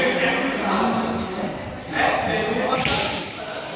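Nylon play parachute rustling and flapping as the seated ring shakes it, with a louder swish a little past the halfway point, over group chatter echoing in a large sports hall.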